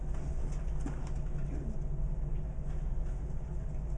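Steady low hum with faint scattered rustles and small clicks: the background sound of a quiet room.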